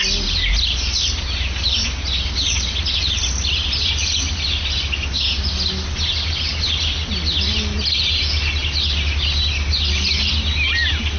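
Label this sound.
birds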